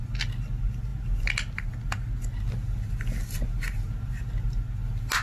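Small plastic clicks and light handling noise as a 3D-printed plastic sensor case is fitted shut by gloved hands, a few scattered clicks and one sharper snap near the end, over a low steady hum.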